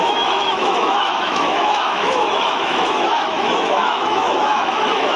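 A large crowd of marching protesters shouting slogans, many voices overlapping at a steady, loud level.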